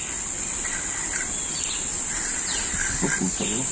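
Steady high-pitched insect drone, with a few faint, short bird calls over it and faint distant voices about three seconds in.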